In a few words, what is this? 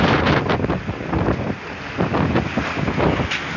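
wind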